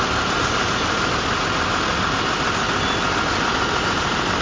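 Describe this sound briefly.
Wheel loader's diesel engine running steadily while it holds a pulling tractor hanging from its forks.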